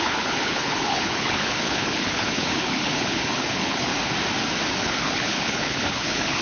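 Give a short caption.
Waterfall in heavy, muddy flow: a steady, loud rush of water pouring over the ledge and churning into the pool below.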